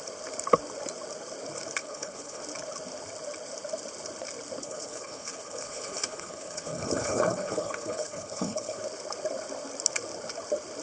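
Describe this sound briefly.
Underwater reef ambience picked up by a camera in its dive housing.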